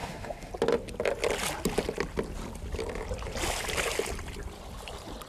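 Water splashing as a barramundi thrashes at the surface while held by the jaw and let go, with several sharp splashes about a second in and a longer wash of water a little past the middle.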